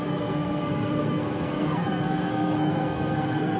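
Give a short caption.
Electric train running along the track, heard from inside the driver's cab: a steady low rumble with several steady whining tones from the drive.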